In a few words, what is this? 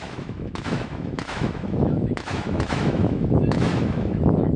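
gunshots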